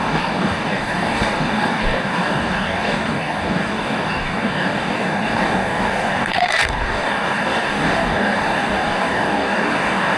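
Steady rushing of a small rocky creek's flowing water, with one brief crunching rustle about two-thirds of the way through.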